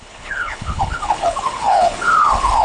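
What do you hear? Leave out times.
Australian magpie singing.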